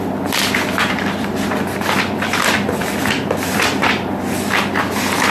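Paper pages of a notebook being turned and handled: a run of short, dry rustles and swishes, roughly one or two a second.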